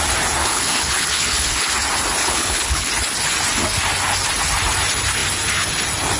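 Garden hose jet spraying water onto a dog and the grass, a steady hiss with a low steady hum underneath.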